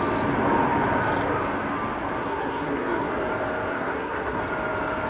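Distant airliner jet engines: a steady rush of engine noise with faint whining tones, a further whine joining about three and a half seconds in.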